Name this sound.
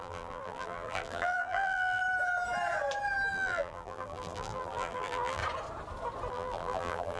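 chicken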